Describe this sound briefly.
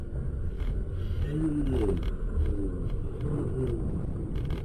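Loud, steady rumble of road and engine noise inside a car driving on a highway.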